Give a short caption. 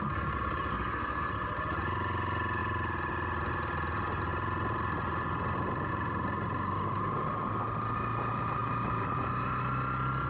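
Zontes T350 motorcycle's single-cylinder engine running under way at a steady road speed, with wind rushing over the microphone.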